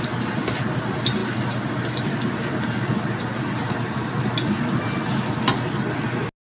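Chopped garlic sizzling in hot oil in a stainless steel wok, with light ticks from a wooden spatula stirring it. The sound breaks off for a moment near the end.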